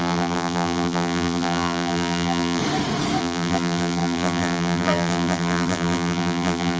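Steady low engine hum, with a few faint clicks past the middle.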